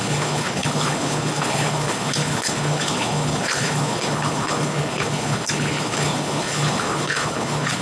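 Close-miked mouth sounds of someone biting and chewing food: irregular crisp clicks and smacks, a few louder bites about two seconds in and near the end. Under them is a faint low hum that pulses on and off about twice a second.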